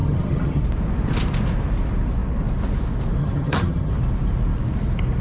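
Steady low rumble and hiss of a Chinese high-speed bullet train running at around 230 km/h, heard from inside the carriage, with a few light clicks, the sharpest about three and a half seconds in.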